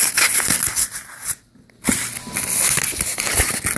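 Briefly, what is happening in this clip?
Paper packing and packaging rustling and crinkling while an opened shipping box is unpacked by hand, with scattered clicks and knocks.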